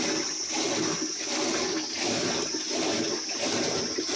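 Curd being churned in a clay pot with a rope-spun wooden churning stick, making buttermilk and butter for ghee. The liquid sloshes and swishes in an even rhythm, about one and a half strokes a second, as the stick is twirled back and forth.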